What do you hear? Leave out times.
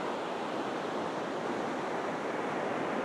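Ocean surf breaking on a sandy beach, a steady wash of waves with wind buffeting the microphone.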